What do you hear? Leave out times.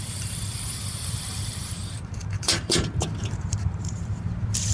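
A handful of sharp clicks and knocks as small objects are handled and set down on a glass-topped table.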